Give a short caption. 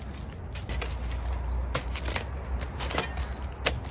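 A hand tool chipping and prying rotted heartwood out of the centre of a log: scattered sharp knocks and crackles at irregular intervals, over a low steady background hum.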